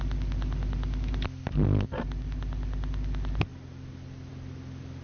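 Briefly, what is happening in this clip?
Shortwave radio reception noise.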